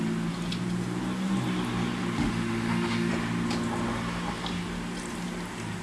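Eating with a fork from a plastic bowl: faint clicks of the fork against the bowl and one sharper knock about two seconds in, over a low hum that shifts in pitch.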